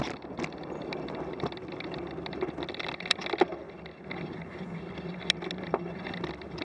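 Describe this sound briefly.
Bicycle riding along a snow-dusted dirt trail: steady rolling noise of the tyres and drivetrain, with scattered sharp clicks and knocks as the bike goes over bumps.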